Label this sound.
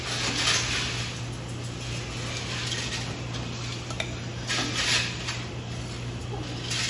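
spoon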